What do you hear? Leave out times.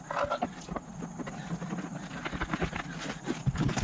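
Scattered light clicks and knocks of a red plastic gas can and its yellow spout being handled at a small engine's fuel tank.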